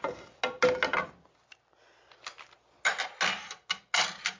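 Metal cutlery clinking and scraping against dishes, in several short bursts.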